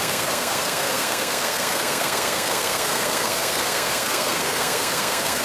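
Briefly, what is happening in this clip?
Waterfall rushing: a loud, steady hiss of falling water that does not change.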